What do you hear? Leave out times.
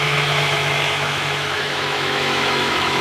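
Electric jigsaw sawing through a wooden board, its motor running at a steady pitch under the rasp of the blade.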